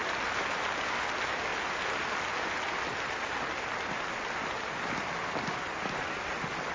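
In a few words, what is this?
applause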